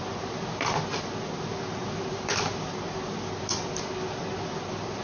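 Mercury-driven wooden tumbling automaton flipping down a flight of steps, its dowel ends knocking onto each step: three sharp knocks about a second and a half apart, each followed by a lighter tap. The sound cuts off abruptly near the end.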